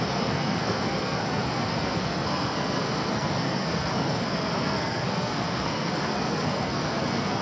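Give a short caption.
Steady rush of stream water flowing, an even unbroken wash.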